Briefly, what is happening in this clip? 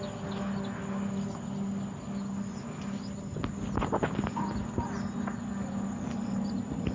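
Insects chirring in a steady, unbroken high-pitched drone.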